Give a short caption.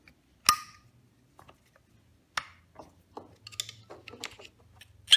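Scattered faint clicks and small scrapes of a flat screwdriver and a new brake pad's metal backing against a Honda Africa Twin front brake caliper as the pad is worked into its slots.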